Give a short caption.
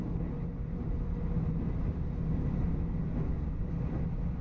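Local train running steadily along the line, heard from inside at the front: a continuous rumble of wheels and running gear on the rails, with a low hum and a few faint ticks.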